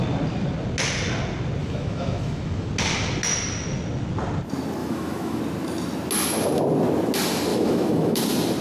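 Steel parts of a tie-rod end ball joint (ball stud, housing and wire retaining rings) clicking and clinking as they are handled and fitted, a series of sharp metallic clicks, several with a brief high ring, coming closer together in the second half.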